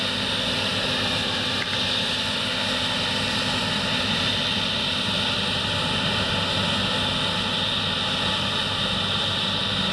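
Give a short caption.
John Deere combine harvester and tractor engines running steadily at close range as the combine unloads wheat into a grain trailer on the move: a loud, even machinery drone with a steady hum and a high whine.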